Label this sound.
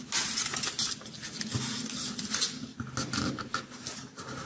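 paper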